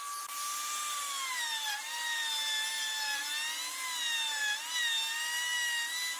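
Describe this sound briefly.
Electric plunge router running and cutting round recesses into pine boards. Its motor whine wavers continuously in pitch, dipping and recovering as the bit works through the wood.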